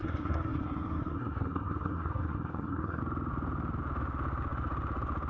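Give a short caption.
Dirt bike engine running steadily under way, with some clatter over it.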